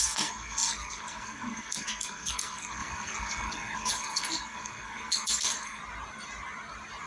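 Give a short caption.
Clothes hangers clicking and clacking against a clothing rack rail as garments are pushed along and lifted off, in short clusters of clacks.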